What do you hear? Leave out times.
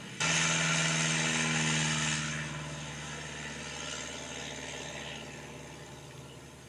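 Single-engine piston propeller plane, a high-wing Cessna, droning as it rolls along the runway.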